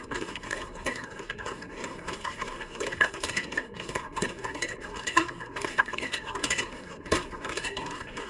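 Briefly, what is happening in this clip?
A utensil rapidly beating a wet yogurt, oil and egg batter in a bowl, with quick repeated clinks and scrapes against the bowl's side.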